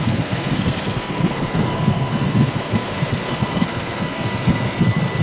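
Steady engine noise of the aircraft carrying the camera, heard from on board, with a fast flutter in the low end and a thin steady whine above it.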